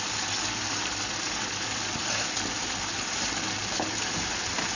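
Morels in a cream-and-cheese sauce sizzling in a cast-iron skillet over a gas burner: a steady, even hiss, with a faint knock about four seconds in.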